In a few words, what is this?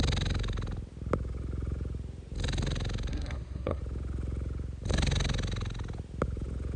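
cat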